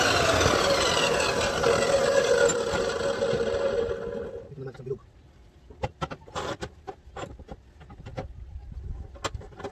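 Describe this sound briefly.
Ingco 355 mm abrasive cut-off saw starting with a rising whine and running as its Ingco cut-off disc cuts stainless steel pipe.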